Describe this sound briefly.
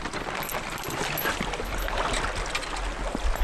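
Fishing tackle being handled: scattered light clicks and small metallic clinks from the spinning reel and lure, over a low rumble of wind on the microphone.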